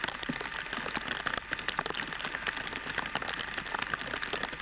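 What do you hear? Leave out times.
Steady rain falling, a dense patter of small drops with no letup.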